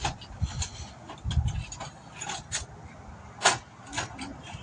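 Metal hand tools and sockets clinking and clattering, with scattered light clicks, a couple of low thumps, and one sharper, louder click about three-quarters of the way through.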